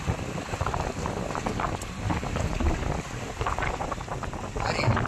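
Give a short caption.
Water sloshing and splashing against a small boat's hull in uneven bursts, with wind buffeting the microphone.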